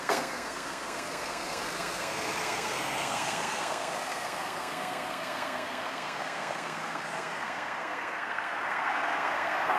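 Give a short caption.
City street traffic at an intersection: a steady hum of passing cars.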